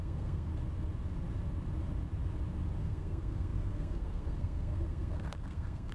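Steady low rumble inside a SkyTrain car at a station platform, with a few sharp clicks near the end.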